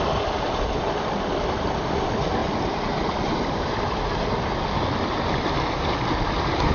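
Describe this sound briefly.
Steady rush of water pouring out of a drainage outlet pipe into a river.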